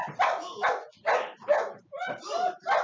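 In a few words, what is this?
dog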